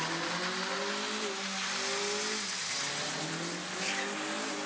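Car engine held at high revs, wavering, dipping briefly about halfway through and climbing again, with its tyres spinning and squealing: a burnout.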